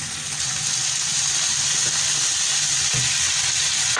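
Chopped onions and diced potatoes sizzling in hot oil in a frying pan, the sizzle growing steadily louder. Near the end there is a single sharp knock, the wooden spatula striking the pan.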